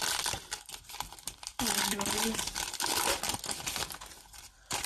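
Foil wrapper of a Panini Mosaic basketball card pack crinkling and tearing as it is opened by hand, loudest from about two seconds in to three and a half seconds.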